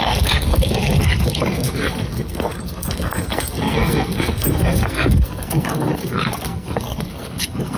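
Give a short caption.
Several leashed dogs out on a walk: dog breathing and snuffling.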